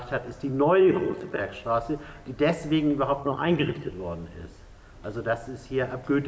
Kleine Historie der Großen Bergstraße. 29.11.2009 - Publikumsdiskussion Recht auf Stadt - Was ist das?
Erdgeschoss Frappant, Große Bergstraße, Hamburg
Hamburg, Germany